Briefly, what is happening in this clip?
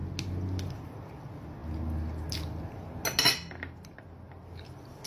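A person eating and chewing, with mouth and lip smacks and a few sharp clicks.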